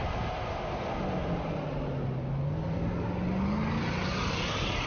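Toyota Land Cruiser 4.7 V8 engine pulling under load as the truck ploughs through deep snow, its pitch rising and falling. Near the end comes a hiss of the tyres churning snow as it passes close by.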